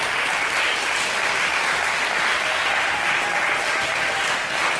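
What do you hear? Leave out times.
Concert audience applauding steadily: dense, even clapping.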